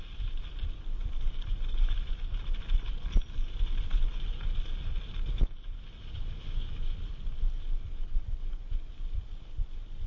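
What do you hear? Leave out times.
Mountain bike riding fast on a dirt singletrack: tyre rumble and wind buffeting the handlebar-mounted camera's microphone, with a few sharp clicks and knocks from the bike over the trail.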